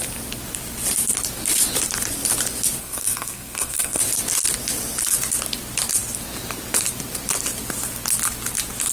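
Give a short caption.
Irregular crinkling and rustling made of many small, sharp clicks, coming in clusters that rise and fall in loudness.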